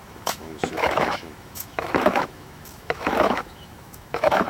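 A crow cawing five times, harsh calls about a second apart, with a few sharp clicks in between.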